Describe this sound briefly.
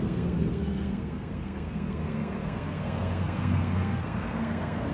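Road traffic: a large vehicle's engine running with a steady low hum that shifts in pitch, over the general noise of passing cars.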